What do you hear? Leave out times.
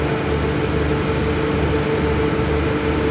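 Diesel railcar train's underfloor engines idling while it stands at a platform: a steady hum with a low pulsing throb and a constant higher tone.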